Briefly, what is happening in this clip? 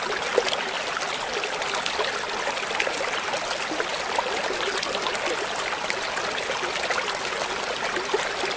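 Flowing river water.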